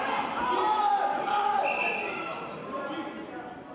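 Spectators shouting and calling out in a large, echoing hall, many voices overlapping, with one high held shout about two seconds in; the noise dies down over the last second or two.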